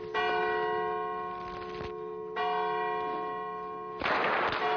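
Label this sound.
bell, whip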